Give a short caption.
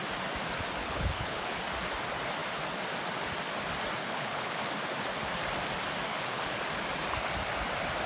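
Mountain stream rushing over rocks: a steady hiss of running water that starts just after a moment of silence.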